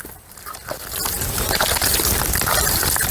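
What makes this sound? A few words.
mud digging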